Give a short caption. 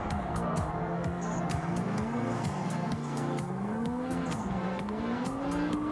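A drift car's engine revving up and falling back over and over.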